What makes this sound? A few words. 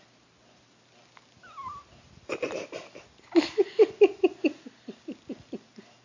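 baby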